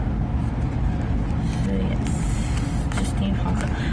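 Steady low background rumble, with plastic binder sleeves and photocards rustling and clicking as they are handled in the second half.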